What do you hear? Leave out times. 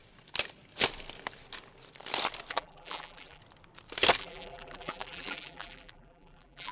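Footsteps crunching and snapping a pile of dry wooden sticks on concrete: an irregular run of cracks and crackles.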